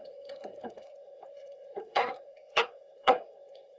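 Metal fork scraping and clinking against a stainless steel saucepan while stirring diced boiled potatoes in butter and potato cooking water, with small clicks and three louder scrapes in the second half.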